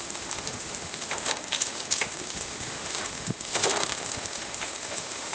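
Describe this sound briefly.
Bicycle riding noise: freewheel ratchet clicking with rattles and knocks from the bike over a paved path.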